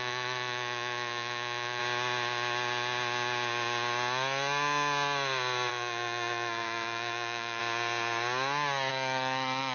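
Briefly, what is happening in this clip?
Homelite XP 1100 G two-stroke chainsaw with a 25-inch bar and half-inch chipper chain running hard in a cut through a thick oak log.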